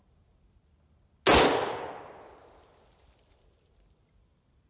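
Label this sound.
rifle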